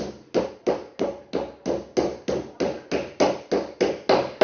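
Hammer tapping a white plastic fitting with metal pins into the particleboard of an IKEA Malm bed frame. The strikes are light and steady, about three a second, and grow louder toward the end.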